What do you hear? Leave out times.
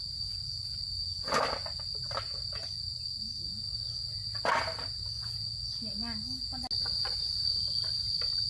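Insects droning steadily in one high, even tone, with two sharp knocks.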